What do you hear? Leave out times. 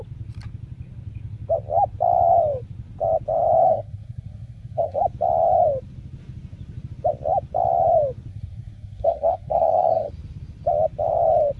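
Spotted dove cooing over and over.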